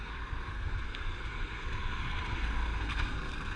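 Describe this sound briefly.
Wind rushing over the microphone of a handlebar-mounted camera on a moving bicycle.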